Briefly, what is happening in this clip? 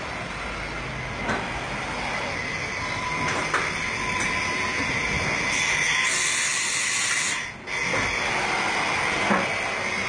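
Mitsui Seiki VT-3A CNC machining center with its BT-40 spindle running at high speed, a steady high whine over machine noise.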